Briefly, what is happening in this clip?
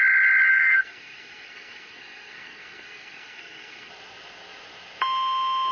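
NOAA Weather Radio Emergency Alert System activation for a severe thunderstorm warning.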